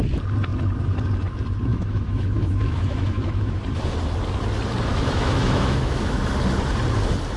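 Boat engine running steadily at low speed, a low rumble mixed with wind buffeting the microphone.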